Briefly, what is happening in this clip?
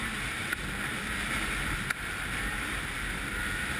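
Ski-Doo MXZ 800 snowmobile's two-stroke twin engine running steadily at trail-cruising speed, its note rising and falling a little with the throttle, with wind rushing over the microphone.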